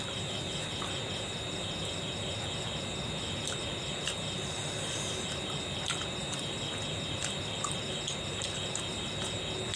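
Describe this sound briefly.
Crickets trilling steadily in a high, even chorus, with scattered soft clicks and smacks of a person chewing a mouthful of momo.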